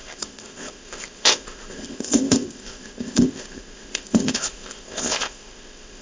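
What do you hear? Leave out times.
Thin wooden fins cut into a block, bent and flicked by fingertips, snapping back with irregular dry clicks and short rattling runs.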